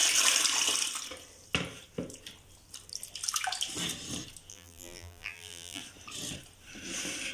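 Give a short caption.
Hands washing a ball of fresh homemade butter in water in a steel bowl, rinsing out the leftover milk before making ghee.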